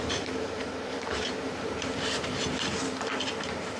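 Hands rubbing and pressing a silicone mat over dough in a metal pizza pan: soft scraping with a few light ticks, over a faint steady hum.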